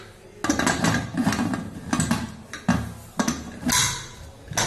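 Aluminium pressure cooker lid being set on and turned shut: a string of metal scrapes, clicks and clanks, the loudest about four seconds in.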